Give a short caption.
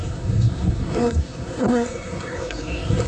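Honeybees buzzing around an open hive, a steady hum.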